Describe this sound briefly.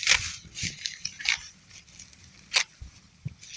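Dry cut rice straw rustling and crackling as it is gathered up by hand, in irregular bursts with quiet gaps between.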